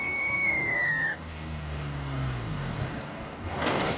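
A car speeding past: a high steady tone and the engine note both drop in pitch as it goes by. A loud rushing whoosh about four seconds in comes as it accelerates.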